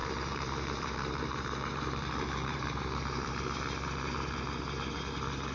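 Helicopter flying by, a steady drone of engine and rotor.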